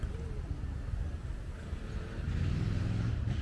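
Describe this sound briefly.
City street traffic.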